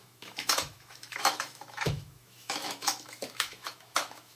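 Batteries being fitted into the plastic battery compartment of an electric fishing-game toy: a run of irregular small plastic clicks and clatters, with a duller knock about two seconds in.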